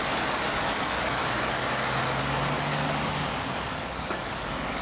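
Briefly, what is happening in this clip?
Heavy diesel trucks, some towing drawbar trailers, driving past one after another with engine and tyre noise. Their engine notes rise and fall as each pulls through the junction.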